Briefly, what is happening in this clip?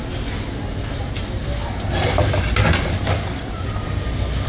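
A metal knife scraping and clinking against the inside of a clay pot as layered biryani rice is turned over.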